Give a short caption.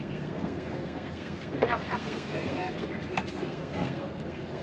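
A sailboat's inboard engine running steadily at low speed as boats come alongside to raft up, with wind on the microphone and people calling out.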